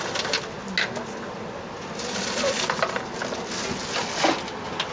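Objects being handled in a plastic crate: scattered light clicks and knocks, one sharp click about a second in, and two short bouts of plastic-bag rustling.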